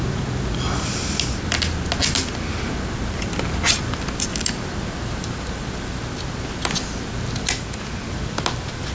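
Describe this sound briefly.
Scattered sharp clicks and taps, about a dozen spread unevenly, as a hand presses along the Alienware 17 R4 laptop's bottom cover to snap its edge clips into place.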